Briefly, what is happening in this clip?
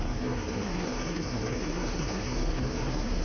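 Steady, loud rushing noise with a low rumble, heard through a phone's microphone on a boat at sea: wind, engine and water noise blended together.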